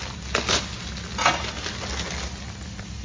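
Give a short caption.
Mackerel fillets sizzling gently in a frying pan.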